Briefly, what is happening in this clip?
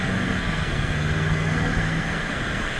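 BMW F10 M5's twin-turbo V8, heard from inside the cabin over tyre and road noise.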